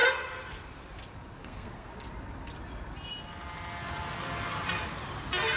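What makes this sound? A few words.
bus horn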